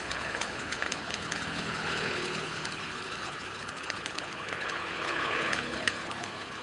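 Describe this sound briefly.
Busy roadside ambience of indistinct voices and passing traffic, with crackling and popping from corn cobs roasting over a charcoal brazier.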